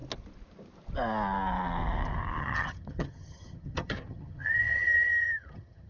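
A person whistles one steady high note for about a second. Before it, about a second in, comes a louder sound falling in pitch, with a few sharp knocks in between.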